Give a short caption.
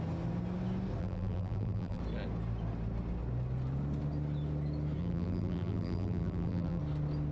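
Car engine running.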